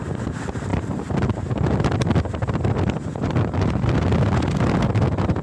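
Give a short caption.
Heavy wind buffeting the phone's microphone as it rides in a moving vehicle, over the vehicle's low road rumble.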